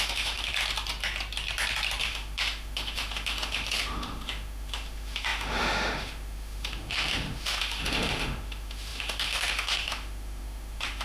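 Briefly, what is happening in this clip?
Typing on a computer keyboard: quick, irregular keystrokes in short runs with brief pauses between them.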